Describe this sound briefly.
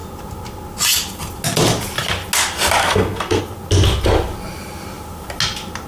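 Small clicks and scrapes of a screwdriver poked through a Philips hair dryer's front grille.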